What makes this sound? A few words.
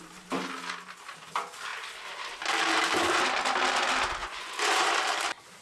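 pouring feed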